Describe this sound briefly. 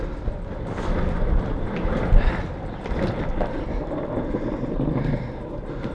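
Longboard wheels rolling over pavement.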